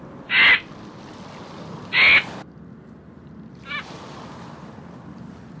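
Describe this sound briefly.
Gulls calling: a quick run of short, high calls.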